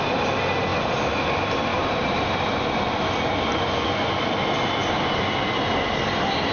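Steady, loud running noise of a Nanchang Metro Line 2 train under way, heard from inside the passenger car: wheels on rail with a low hum.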